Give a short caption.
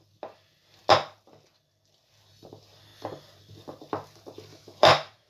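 Wire whisk stirring flour into a wet egg-and-oil batter in a glass bowl.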